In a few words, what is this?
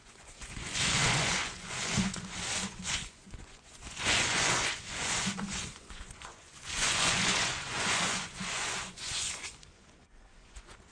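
powder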